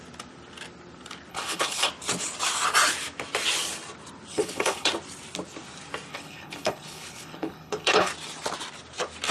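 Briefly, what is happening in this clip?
Sheet of printer paper rustling and crackling as it is folded in half lengthwise and the fold is pressed and rubbed flat by hand, with scattered sharp crinkles.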